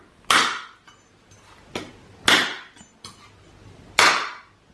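Large kitchen knife chopping into the top of a trimmed young drinking coconut: three sharp whacks about two seconds apart, with a few lighter knocks between.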